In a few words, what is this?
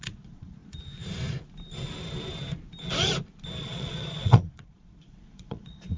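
cordless drill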